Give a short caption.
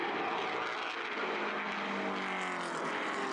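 A pack of Thunder Truck race trucks running hard around a paved oval: several engines at once, loud throughout, their pitch rising and falling as the trucks come past and draw away.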